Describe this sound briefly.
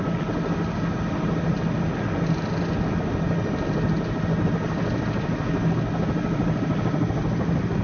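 Helicopter engine and rotor running steadily from inside the cabin during a low descent, a loud constant drone with a strong low hum.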